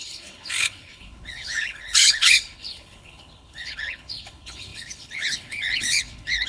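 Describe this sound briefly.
Ruddy shelduck calling.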